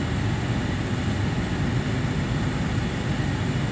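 Steady low rumble of a car engine idling, heard from inside the cabin, with a faint even hiss above it.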